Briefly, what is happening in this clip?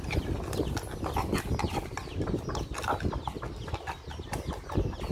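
Wooden pestle pounding chilies in a deep wooden mortar.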